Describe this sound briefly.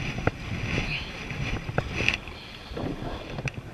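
Water splashing and dripping around a plastic sit-on-top kayak as it is paddled in to a rocky shore, with sharp knocks on the hull scattered throughout.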